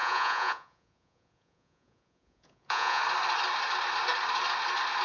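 Diesel shunter engine sound from a class 05 model locomotive's LokSound V5 sound decoder through a small speaker. With the model lifted off the track it carries on for a moment on its stay-alive capacitor, then fades out in under a second. It cuts back in suddenly about two seconds later when the model is set back on the rails.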